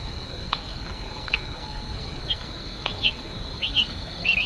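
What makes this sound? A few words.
bird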